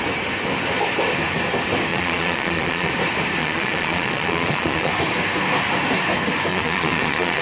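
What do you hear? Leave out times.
Rajdhani Express train with Tejas coaches running at speed.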